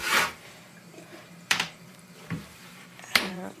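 Aquarium stand cabinet doors being shut: a handful of sharp knocks and clicks, with a duller thump about two and a half seconds in and two quick clicks near the end.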